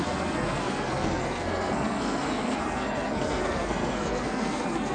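Steady rushing and splashing of floodwater on a street, with a car's tyres ploughing through the water and a low engine hum beneath.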